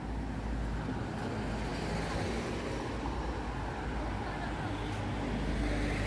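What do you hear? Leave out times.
Street traffic: cars and motorbikes passing close by.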